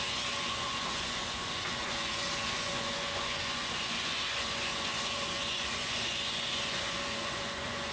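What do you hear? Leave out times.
An electric blower's motor spins up with a rising whine and runs steadily, blasting air through dust-clogged refrigerator condenser coils.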